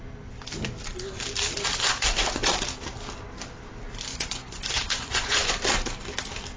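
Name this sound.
card pack wrapper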